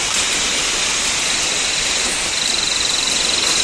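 An insect's high, fast-pulsing trill comes in about a second in and grows louder toward the end, over a faint, steady outdoor hiss.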